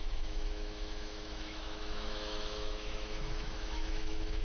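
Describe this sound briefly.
Distant Boeing 787-9 airliner on final approach, its jet engines a steady drone with a few even humming tones over a low rumble.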